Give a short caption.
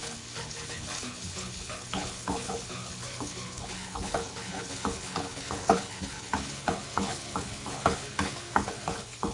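Chopped onion frying in hot oil with garlic and ginger in a nonstick pan, stirred with a wooden spatula that knocks and scrapes against the pan.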